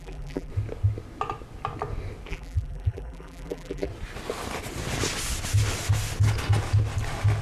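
Chewing close to the microphone, then from about halfway a paper napkin rubbing and crumpling, louder than the chewing.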